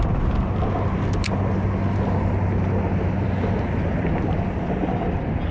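A steady low motor drone, with one sharp click about a second in.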